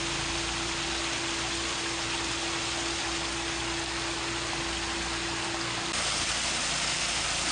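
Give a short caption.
Water running steadily over rocks in a backyard garden stream, with a steady hum alongside.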